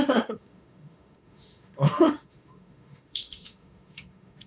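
A man's voice briefly at the start and again about two seconds in, then a quick run of sharp little clicks as the cap of a plastic water bottle is twisted.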